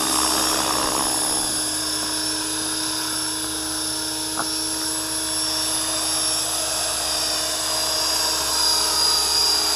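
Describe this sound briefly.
Align T-Rex 500 electric RC helicopter in flight: the steady, high-pitched whine of its motor and rotor, swelling and fading as the helicopter moves nearer and farther.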